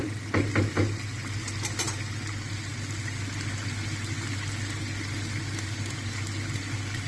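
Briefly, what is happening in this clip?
Food sizzling in a frying pan with a steady hiss and a low hum underneath.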